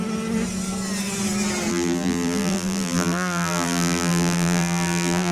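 Two-stroke Yamaha F1ZR road-race motorcycles, tuned to 130 cc, running at high revs. About two and a half seconds in, one engine's pitch rises and then falls.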